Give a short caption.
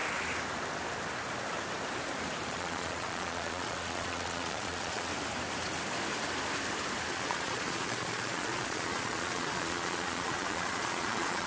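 Shallow river rushing over rocky riffles and small rapids.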